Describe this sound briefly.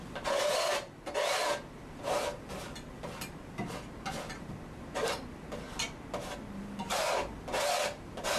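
Palette knife scraping and spreading paint across a stretched canvas in a run of short, uneven strokes.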